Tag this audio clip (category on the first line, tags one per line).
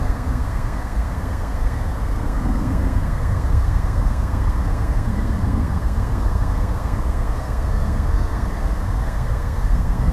Soundscapes > Nature
phenological-recording
alice-holt-forest
soundscape
raspberry-pi
nature